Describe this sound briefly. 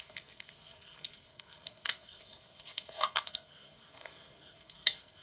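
A thin metal hand tool clicking and scraping in a Honda CB750's aluminium exhaust port as the old exhaust gasket is pried out.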